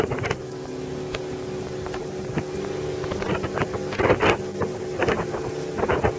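Motorboat engine running at a steady pitch, with wind now and then buffeting the microphone.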